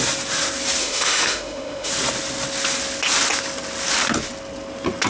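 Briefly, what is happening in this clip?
Campfire of dry split kindling and shavings burning after being lit.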